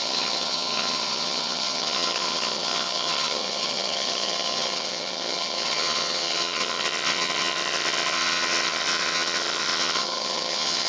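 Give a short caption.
Proxxon DSH scroll saw running with its blade reciprocating through 2 mm aluminium sheet: a steady motor hum under a metallic cutting hiss that grows louder in stretches.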